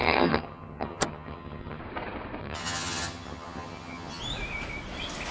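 Dart blasters firing during play: a few sharp snaps and short bursts of clatter in the first half. Birds chirp in the second half.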